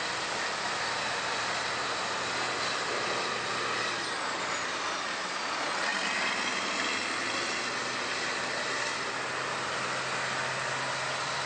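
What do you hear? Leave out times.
Caterpillar wheel loader's diesel engine running under load as it works a pile of wood chips and drives off with a full bucket.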